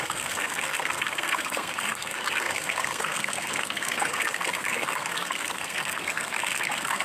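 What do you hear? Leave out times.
A babbling river: water trickling and splashing in a steady, dense rush.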